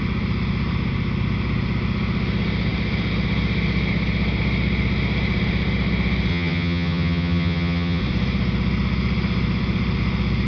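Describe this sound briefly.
Single-engine bush plane's piston engine and propeller running at a steady drone, heard inside the cockpit along with rushing air, as the plane descends toward landing.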